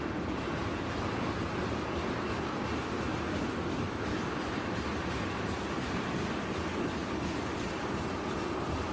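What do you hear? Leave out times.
Freight train of tank cars rolling past: steady wheel-on-rail rumble with light clickety-clack of the trucks.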